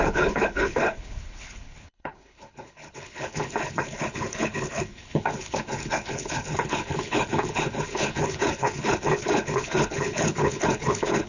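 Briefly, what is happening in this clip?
Stone mano rubbed back and forth on a metate, grinding chile: a rhythmic gritty scraping of stone on stone.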